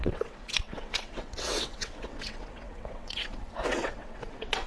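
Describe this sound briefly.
Close-miked eating: a person biting and chewing skewered oden such as fish cakes and fish balls, a steady run of small wet mouth clicks with a few louder bites.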